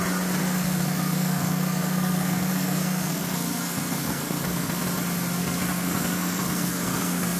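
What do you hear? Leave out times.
Wood-Mizer LT40 portable band sawmill running, its Honda gasoline engine holding a steady pitch while the band blade saws through white cedar.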